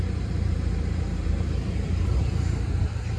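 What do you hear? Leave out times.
Steady low engine rumble with a faint steady hum above it.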